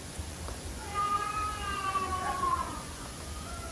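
A faint, drawn-out animal call with a whimpering, meow-like quality, lasting about two seconds and slowly falling in pitch, followed by a shorter one near the end.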